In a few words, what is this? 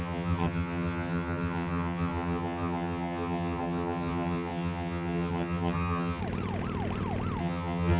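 police siren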